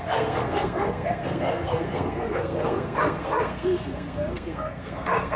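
A Rottweiler barking: two pairs of short barks, one a little past halfway and one near the end.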